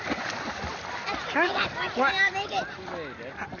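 Water splashing from a child's swimming strokes in shallow lake water, fading after about a second and a half, when voices take over.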